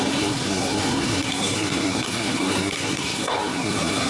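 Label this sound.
cake mould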